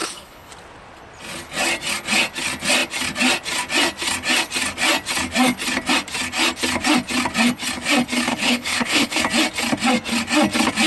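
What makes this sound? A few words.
hand saw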